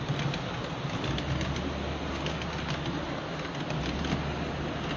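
Riding cars of a 7¼-inch-gauge miniature railway rolling past, their steel wheels rumbling on the rails with a run of small irregular clicks.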